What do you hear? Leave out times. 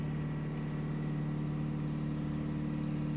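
Steady, loud hum of motor-driven sewage treatment plant machinery running.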